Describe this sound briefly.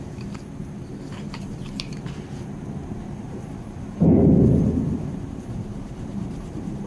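Two dull, muffled thumps from heavy things being moved by movers out in a hallway.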